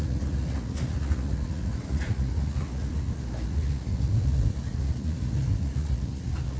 Soundscapes > Nature
A thunderstorm - long, building thunder roll, then distant rumbles.